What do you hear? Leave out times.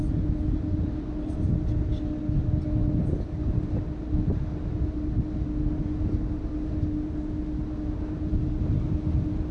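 Canal boat's motor running with a steady hum, over a churning low rumble.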